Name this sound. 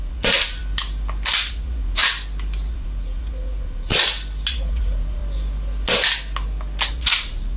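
airsoft pistol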